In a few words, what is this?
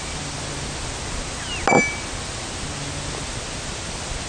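hammer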